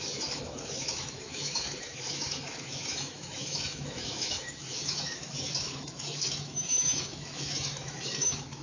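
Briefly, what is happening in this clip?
Automatic cutlery and napkin wrapping machine running.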